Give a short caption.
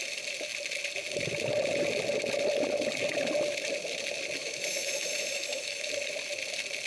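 Muffled underwater noise picked up inside a camera's waterproof housing: a steady rushing hum.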